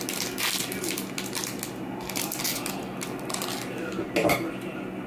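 Foil baseball card pack wrappers crinkling and rustling in the hands as the packs are picked up and handled, in a run of short scrunches with one louder burst about four seconds in.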